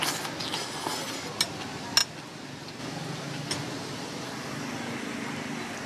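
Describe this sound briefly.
Three sharp clinks of a metal spoon against a ceramic plate.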